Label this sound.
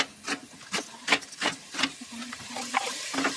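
chopping and frying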